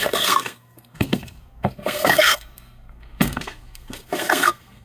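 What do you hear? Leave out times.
A jewelry box being handled and opened: a run of short knocks, scrapes and rustles, with the jewelry inside clinking.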